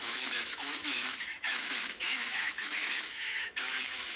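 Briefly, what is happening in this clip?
Vega 404 transistor radio playing an AM broadcast voice through its bad speaker, heavily distorted with a harsh buzz over the whole range. The repairer suspects the speaker's voice-coil turns have come off their former.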